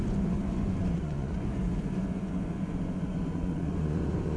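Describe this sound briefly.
Honda Varadero 125's small V-twin engine running while the motorcycle is ridden.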